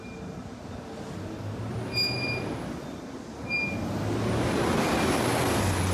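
City bus driving close past, its engine and road noise swelling to a peak and then fading as it pulls away, with two short high beeps about a second and a half apart just before it.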